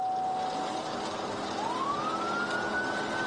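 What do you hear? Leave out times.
Police car siren in a slow wail.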